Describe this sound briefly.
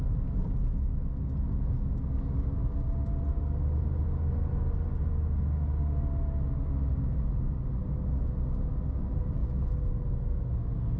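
Porsche 911 GT3 RS 997.1's 3.6-litre Metzger flat-six engine running through city driving, heard from the passenger seat.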